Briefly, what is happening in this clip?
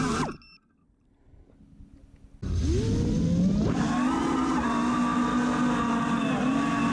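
Home-built FPV quadcopter's motors and propellers whining, the pitch rising and falling with the throttle.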